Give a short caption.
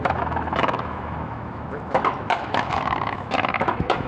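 Raqueta frontón rally: the hard rubber ball is struck by wooden rackets and knocks off the frontón wall and the concrete floor.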